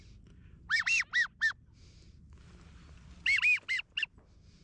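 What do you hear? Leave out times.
Geese calling.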